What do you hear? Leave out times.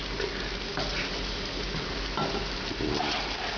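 Floured eggplant slices sizzling and crackling in olive oil in a heavy nonstick frying pan, with the occasional scrape and tap of a spatula as the slices are turned.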